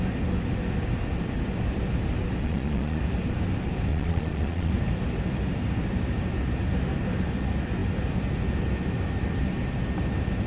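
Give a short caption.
Steady cabin noise aboard an Airbus A380 taxiing onto the runway: a low rumble from the running Rolls-Royce Trent 900 engines and rushing air, with a thin steady whine above it.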